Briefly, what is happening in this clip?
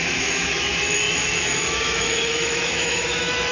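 Rolls-Royce M250-C20B turboshaft engine spooling up during a cold start, with a whine that climbs steadily in pitch as the compressor accelerates.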